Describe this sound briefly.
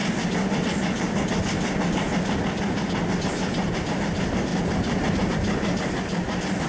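Steam-hauled passenger train running along the line, heard from an open carriage window: the steady rumble of the coaches' wheels on the rails, with a faint regular beat throughout.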